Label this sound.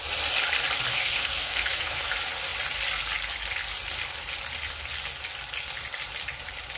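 frying oil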